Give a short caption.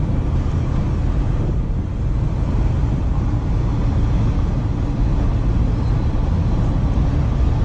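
A jet boat's twin 496-cubic-inch V8 engines running under way.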